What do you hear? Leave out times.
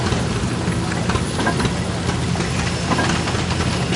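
Minneapolis single-cylinder steam traction engine running steadily, with a hiss of steam over the engine's mechanical clatter.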